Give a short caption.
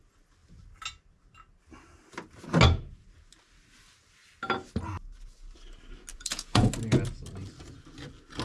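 Hands working inside a York gas furnace's burner compartment, taking parts apart: scattered clicks, knocks and light metal clatter.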